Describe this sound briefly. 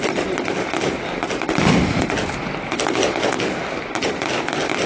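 Fireworks display: aerial shells bursting in quick succession.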